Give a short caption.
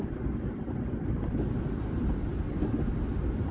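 Road and engine noise heard inside a moving car on a wet, slushy road: a steady low rumble.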